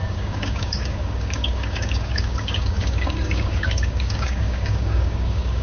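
Orange juice and gelatine mixture poured from a saucepan into a paper-lined baking tray: the liquid trickles and splashes, with many small drips.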